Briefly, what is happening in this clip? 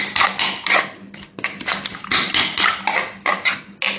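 A spoon beating raw eggs with onion and chilli against the inside of a metal karai.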